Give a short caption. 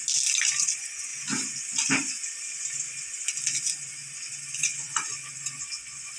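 Small knife slicing green chillies held in the hand, with cut pieces dropping onto a plate.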